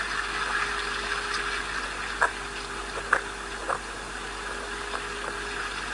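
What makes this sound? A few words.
water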